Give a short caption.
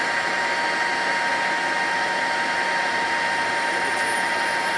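Handley Page Victor's Rolls-Royce Conway jet engines running, heard inside the cockpit as a steady drone with steady whining tones.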